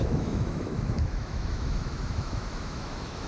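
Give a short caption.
Ocean surf breaking and washing up the beach, with wind buffeting the microphone.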